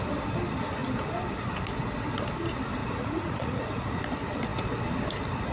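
A spoon clicking and scraping against a plastic food container as rice is scooped up, with about six sharp clicks spread over a steady background noise.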